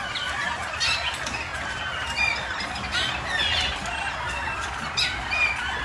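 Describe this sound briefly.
Harzer Roller canaries singing together in a continuous, dense chorus of rolls and trills, with many songs overlapping.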